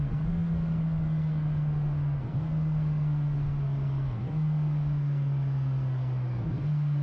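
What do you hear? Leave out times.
2009 Suzuki GSR 600's inline-four running through a Yoshimura dual exhaust with the dB killers removed, under way on the road.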